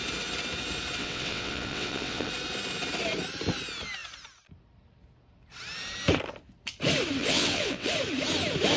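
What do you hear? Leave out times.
Cordless drill driving a hole saw through 4-inch PVC pipe.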